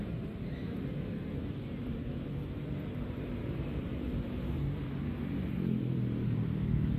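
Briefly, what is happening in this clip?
Busy city road traffic.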